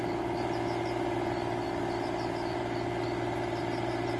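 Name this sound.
engine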